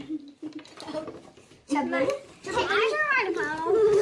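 Children's voices, talking and calling out, quiet for the first two seconds and louder in the second half.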